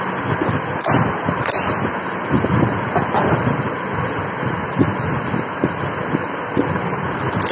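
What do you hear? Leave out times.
Homemade glossy slime being poked and kneaded by hand, giving small sharp clicks and pops.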